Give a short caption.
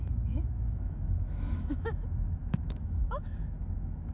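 Steady low rumble of a car driving, heard inside the cabin.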